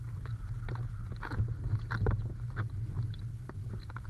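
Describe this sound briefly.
Wind buffeting the microphone of a camera mounted on a windfoiling rig: a steady low rumble, with scattered short knocks.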